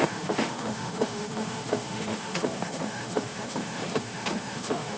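HP OfficeJet 4630 inkjet all-in-one printer running, its mechanism giving a regular clicking with short whirs about three times a second.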